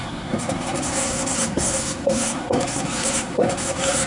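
A marker writing on a whiteboard: faint strokes with a few light, sharp taps of the tip against the board.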